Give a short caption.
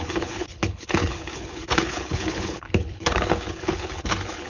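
Homemade blue-dyed gym chalk blocks being crushed and crumbled in the hands: continuous crunching and crackling.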